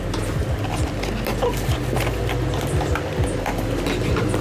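A shipping package being handled and opened by hand: rustling and crinkling with scattered sharp clicks and snaps, the loudest about one and a half seconds in and again past three and a half seconds.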